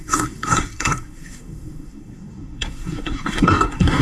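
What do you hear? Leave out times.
Brass parts of a dismantled Baby Blake toilet being handled on a workbench: irregular clinks and knocks, some of them short ringing metallic clinks.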